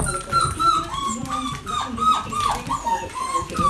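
Young puppies, about five and a half weeks old, whining and yipping: a string of short, high cries, many of them dropping in pitch, overlapping one another.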